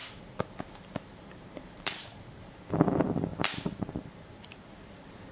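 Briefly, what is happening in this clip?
Burning juniper wood snapping and popping in a flame.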